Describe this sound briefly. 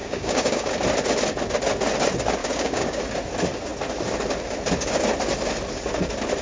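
Steady rumble of a vehicle moving through rain, with many small irregular clicks and ticks over it.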